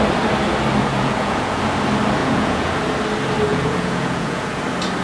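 Steady background hiss with a faint low hum, like a fan running in a small room: room tone.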